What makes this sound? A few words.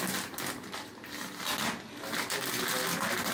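plastic bag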